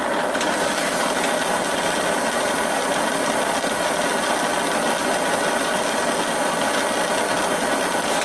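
Butane torch burning with a steady hiss, its flame heating a socket that holds a brass cartridge case for annealing. A faint click near the end.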